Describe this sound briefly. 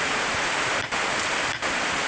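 Steady rush of flowing stream water.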